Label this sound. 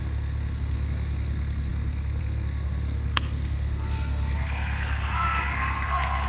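baseball bat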